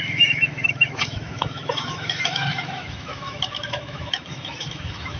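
Footsteps on a dusty path strewn with dry leaves: irregular light clicks and crackles, over a steady low hum.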